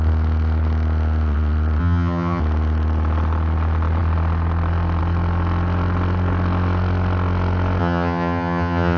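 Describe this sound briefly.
A vintage lightweight superbike racing motorcycle's engine, heard from on board, runs at high revs down a straight.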